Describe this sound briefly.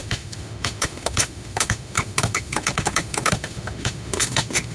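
Steel meat cleaver chopping and shaving a forked wooden branch.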